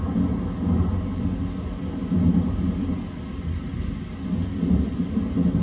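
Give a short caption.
Monsoon thunderstorm.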